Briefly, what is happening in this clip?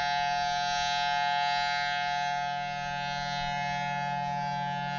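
Federal Signal Thunderbolt 1000T rotating siren sounding a steady tone.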